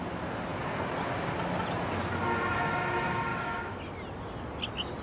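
A passing vehicle swells and fades, with a horn sounding over it for about two seconds. Birds start chirping near the end.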